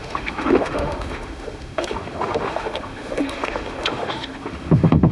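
Kayak paddling on calm water: the paddle blades dip and splash, with water dripping and trickling and light clicks. A loud low thump comes near the end.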